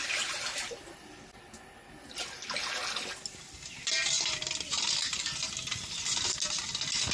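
Water splashing and sloshing in a steel bowl as peeled boiled eggs are rubbed and turned by hand, with light clicks of eggs against the bowl, starting about halfway through.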